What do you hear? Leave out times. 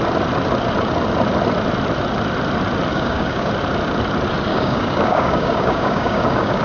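Steady background hum.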